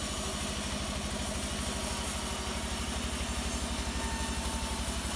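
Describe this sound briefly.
Vertical band sawmill running steadily as it rips a teak log lengthwise.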